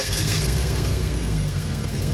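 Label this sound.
car engine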